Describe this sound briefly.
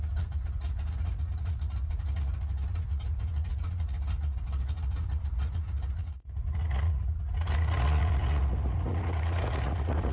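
A car engine revs up and holds at high revs.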